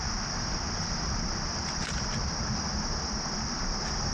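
Steady, high-pitched chorus of insects such as crickets, with a single sharp click about two seconds in.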